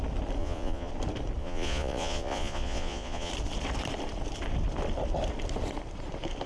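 Mountain bike rolling downhill over a stony, muddy trail: tyres crunching over rock and gravel and the bike rattling over a steady low rumble, with a sharp knock about three and a half seconds in and a smaller one about a second later.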